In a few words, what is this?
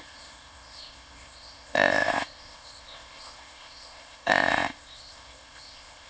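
deer call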